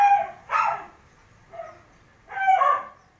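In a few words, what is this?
dog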